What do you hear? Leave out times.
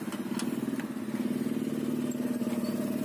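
A road vehicle's engine running nearby.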